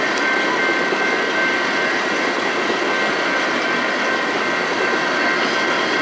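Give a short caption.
Coal hopper cars of a long freight train rolling steadily past over a grade crossing: a continuous rumble and rattle of wheels on rail.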